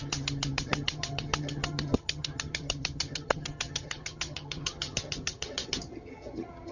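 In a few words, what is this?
tattoo removal laser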